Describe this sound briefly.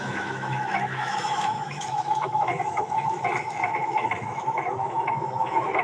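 Horror-film soundtrack played over a screen share: a steady drone with a held high tone, a low hum beneath, and scattered faint crackles and clicks.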